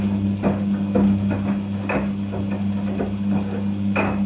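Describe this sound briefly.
Daewoo DWD-FT1013 front-loading washing machine tumbling a wet load in its wash cycle. A steady motor hum runs under irregular thuds of wet laundry dropping in the drum.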